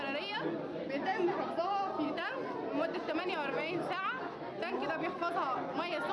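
A woman speaking Arabic in continuous speech, with the chatter of a busy indoor hall behind her.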